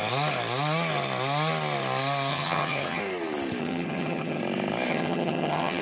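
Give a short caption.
Small chainsaw running high up in a mango tree, cutting a branch.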